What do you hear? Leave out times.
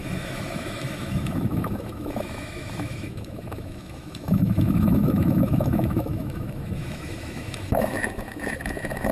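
Scuba regulator underwater.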